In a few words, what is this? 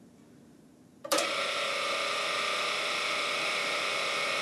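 drill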